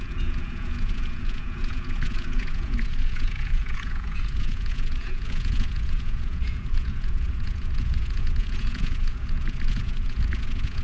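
Steady low rumble of wind and road noise on a GoPro action camera riding along on a bicycle, with scattered light clicks and rattles.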